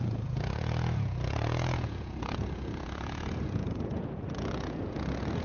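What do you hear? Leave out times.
ATV engine running as the quad drives through snow.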